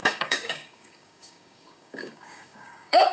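A click right at the start, then soft short vocal sounds. Near the end come two loud, brief, high-pitched vocal exclamations, the second one gliding in pitch.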